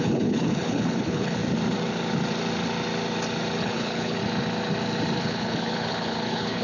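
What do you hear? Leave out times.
Small engine of a motorised portable water pump running steadily, an even hum.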